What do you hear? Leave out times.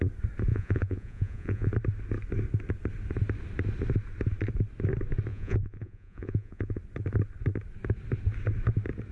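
Skis rushing through deep powder snow, with wind rumbling on a chest- or helmet-mounted action camera's microphone.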